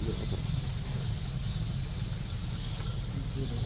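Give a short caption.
Outdoor ambience.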